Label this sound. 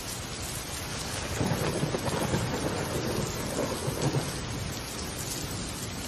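thunderstorm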